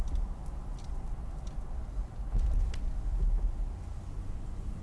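A car driving at road speed, heard from inside the cabin: a steady low rumble of road and engine noise, with a few light ticks.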